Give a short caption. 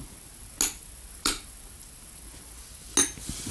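Metal spoon clinking against a ceramic bowl while stirring thick fluffy slime: a dozen or so sharp, separate clicks at uneven intervals.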